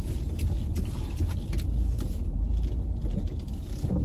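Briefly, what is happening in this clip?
Car cabin noise while driving slowly: a steady low engine and road rumble, with a few light knocks.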